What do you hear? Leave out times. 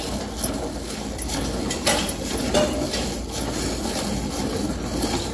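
Water buffalo being hand-milked into a steel bucket: repeated squirts of milk spattering into the frothy milk.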